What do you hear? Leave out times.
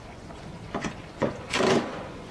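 Cordless drill driving a screw up through plywood into a wooden 1x2.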